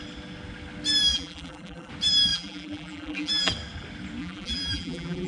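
A bird squawking five times at an even pace, about one harsh call every second and a bit, with a single knock near the fourth call.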